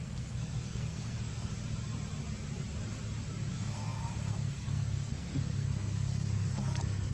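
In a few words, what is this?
engine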